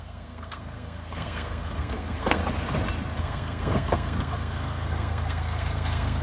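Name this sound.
car engine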